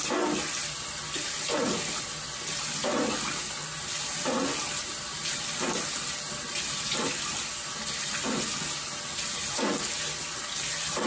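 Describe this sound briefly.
Bathroom sink tap running steadily.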